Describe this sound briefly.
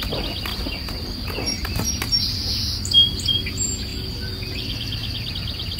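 Early-morning outdoor ambience: a steady high insect drone.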